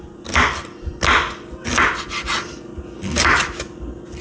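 Kitchen knife slicing through a red bell pepper and knocking on a wooden cutting board: about five separate cuts, a few in quick succession, then a pause and one more, with a small tap near the end.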